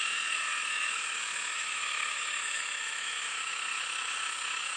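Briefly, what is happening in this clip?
Pedal-driven vacuum blower running with a steady high whine, its impeller scraping against the housing. The bearings are off-centre, so the blower wheel rubs the casing and the pedaller meets heavy resistance. The sound shifts abruptly a few times.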